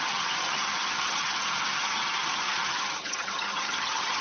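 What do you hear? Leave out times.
Kitchen faucet spray running steadily onto a standing parrot and into a stainless steel sink: an even, unbroken hiss of falling and splashing water.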